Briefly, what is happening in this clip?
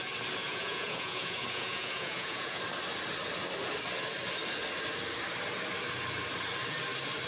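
Handheld hair dryer blowing steadily as hair is blow-dried for a rebonding treatment: a continuous, even whoosh of air and motor.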